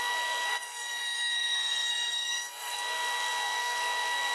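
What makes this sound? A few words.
router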